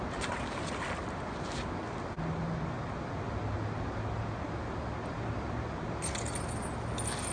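Light clicking and rattling of a fishing rod and spinning reel being handled, turning into dense clicking near the end as a fish is hooked. A steady low hum runs under it from about the middle.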